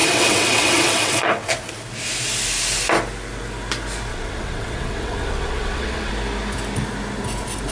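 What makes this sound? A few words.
knife cutting sand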